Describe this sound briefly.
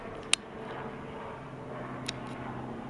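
Small two-bladed light helicopter flying low overhead.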